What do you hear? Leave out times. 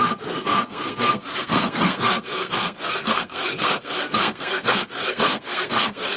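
Freshly resharpened Japanese ryoba pull saw crosscutting a wooden block with quick, even strokes.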